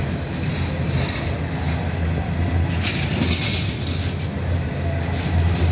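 Coal hopper wagons of a freight train rolling past at close range: a loud, steady rumble and rattle of wheels on rail, with a brief louder high-pitched rush about three seconds in.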